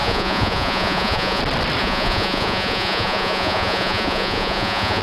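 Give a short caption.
Steady wind rush on the microphone of a motorcycle riding at highway speed, with the bike's running noise beneath it.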